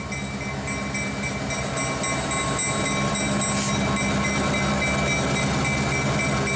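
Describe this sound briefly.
EMD GP38-2 diesel locomotive rolling slowly past, its 16-cylinder 645 engine running steadily.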